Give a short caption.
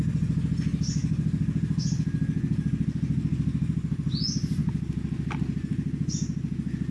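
A small engine running steadily with a fast, even pulse. A few short, high chirps sound over it.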